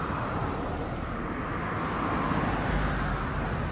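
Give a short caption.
JR Kyushu KiHa 66/67 two-car diesel railcar passing.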